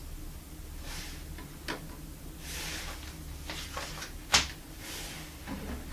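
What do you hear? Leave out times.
A built plastic Lego set being handled and folded shut into its book form: four sharp plastic clicks and knocks.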